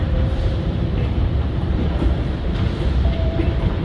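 Moving escalator rumbling steadily under a rider, with faint humming tones that come and go.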